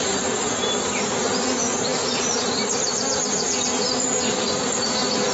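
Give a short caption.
Honeybees buzzing steadily in an open mini-plus mating nuc, a continuous hum from the bees on the lifted frames.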